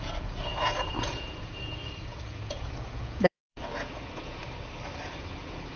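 Chicken pieces frying gently in hot ghee in a wok, a soft steady sizzle, with a few light clinks of utensils against the pan in the first couple of seconds. The sound cuts out completely for a moment about halfway through.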